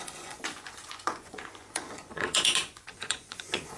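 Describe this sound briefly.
Ratchet pipe-threading die stock being worked back and forth as its die cuts a half-inch taper thread onto low carbon steel pipe.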